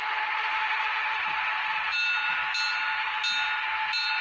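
Märklin 37584 'Gläserner Zug' H0 model electric railcar running along the track with a steady whirring hum. From about halfway in, a short ringing ding repeats roughly every 0.7 seconds.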